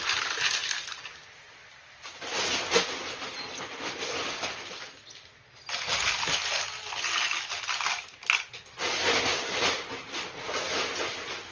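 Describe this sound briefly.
Rain falling steadily, heard as a hiss that jumps in level between several stretches.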